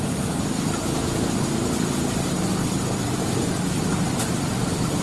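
Steady low rumbling background noise that holds the same level throughout, with a faint click about four seconds in.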